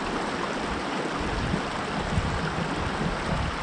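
Small creek water running steadily, an even hiss of moving water.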